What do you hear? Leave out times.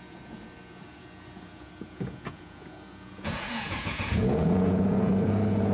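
A few light clicks.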